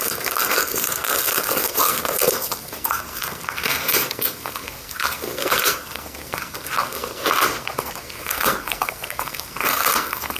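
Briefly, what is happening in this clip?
A dog crunching and chewing puffed rice biscuit.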